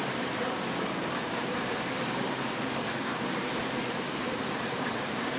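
KBA Rapida B2 four-colour sheetfed offset printing press running steadily: a dense, even mechanical noise with a faint steady hum underneath.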